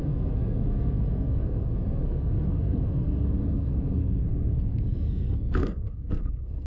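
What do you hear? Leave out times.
Steady low road and engine rumble inside a moving car's cabin.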